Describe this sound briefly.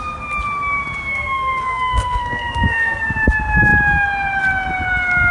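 Fire engine siren sounding in the distance as FDNY Engine 238 responds: one long wail whose pitch falls slowly and steadily. Under it runs a low rumble.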